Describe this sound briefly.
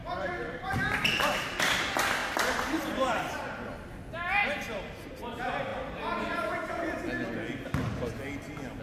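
Voices of players and spectators calling out across a large gym, with a few sharp knocks of a basketball bouncing on the wooden court.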